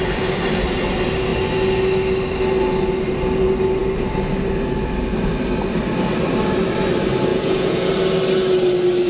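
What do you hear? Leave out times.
Car driving slowly, heard from inside the cabin as a low steady rumble.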